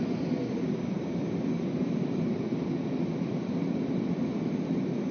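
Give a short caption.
Steady flight-deck noise of a Fokker 100 on final approach: airflow rush and the hum of its rear-mounted Rolls-Royce Tay turbofans.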